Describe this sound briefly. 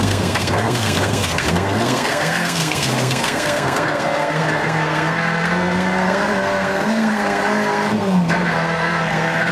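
In-car sound of a VW Golf 2.0 8-valve four-cylinder race engine driven hard at high revs.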